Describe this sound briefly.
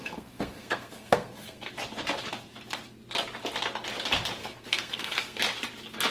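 A shipping box and its packing being opened and handled by hand: an irregular run of clicks, taps and rustles.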